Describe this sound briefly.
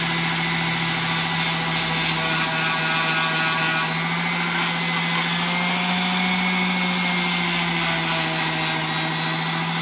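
Electric sanding machine running continuously while smoothing a plastic-welded motorcycle side cover, its motor pitch rising and falling slowly several times.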